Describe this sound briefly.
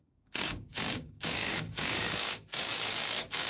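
Cordless impact driver hammering on the nut of a homemade strut-and-threaded-rod puller, drawing a truck steering wheel off its shaft.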